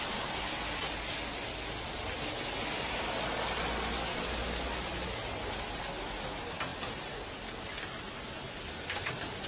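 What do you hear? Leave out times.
Diced meat sizzling on a hot flat steel griddle, with a steady frying hiss and many sharp clicks and scrapes of a knife blade on the metal as the meat is tossed and chopped.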